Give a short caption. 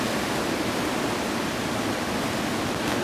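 Steady rushing noise of ocean surf breaking, with scattered sharp crackles.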